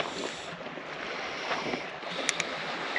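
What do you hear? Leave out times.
Light wind and water around a small boat, with a few faint clicks and rattles from a lure's double hooks as they are worked free of a landed rainbow trout's mouth.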